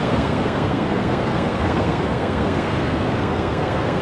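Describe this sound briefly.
Rough winter surf on the Sea of Japan breaking and washing over a rocky shore.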